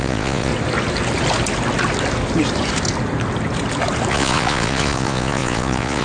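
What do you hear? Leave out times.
Small waves of a calm sea lapping against shore rocks, under a steady low rumble of wind on the microphone.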